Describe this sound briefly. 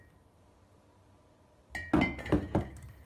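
Large glass jars clinking and knocking as they are handled and set down on a table.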